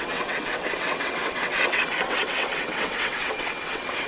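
Narrow-gauge steam locomotive NM25 working past at speed, its exhaust chuffing at about five beats a second over a steady hiss of steam.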